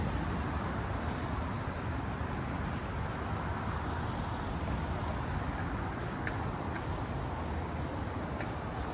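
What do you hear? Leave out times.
Steady city road-traffic noise with a low rumble.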